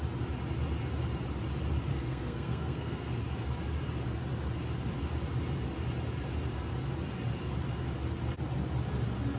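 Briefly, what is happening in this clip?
Steady low rumble of room background noise.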